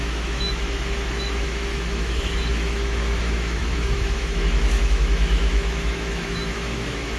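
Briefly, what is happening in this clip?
Office colour copier humming steadily with its fan running, with several short, faint high beeps from its touchscreen as settings are pressed.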